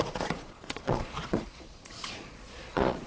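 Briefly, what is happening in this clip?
Rustling of packaging and bagged small kit parts being handled, with a few sharp knocks.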